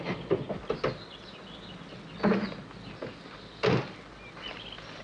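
Car door being handled: a few faint knocks and clicks, then a single loud clunk a little over three and a half seconds in.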